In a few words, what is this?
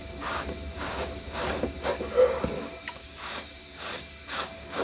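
breath through straw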